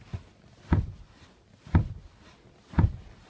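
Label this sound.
child rocking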